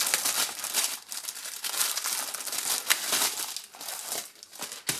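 Clear plastic film wrapper crinkling as it is picked at and pulled off a trading-card multipack, a dense crackle that thins out near the end.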